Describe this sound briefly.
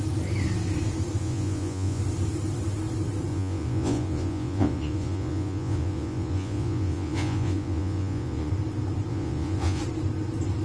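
Steady low rumble of a tabletop gas stove burner heating a lidded pot, with a few faint light clicks.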